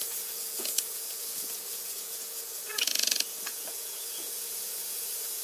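Seasoned chunks of beef shank sizzling in a nonstick wok, stirred with a spatula at first, over a steady low hum. About halfway through there is a short burst of rapid rattling.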